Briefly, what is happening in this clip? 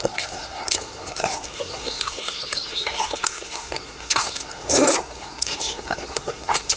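Close-up eating sounds: wet chewing and lip smacks with many small sharp clicks.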